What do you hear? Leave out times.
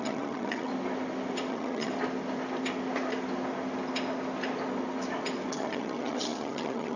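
Mazak Oil Country hollow spindle engine lathe running under power with its feed drive engaged. Its gearbox gives a steady hum at two low pitches.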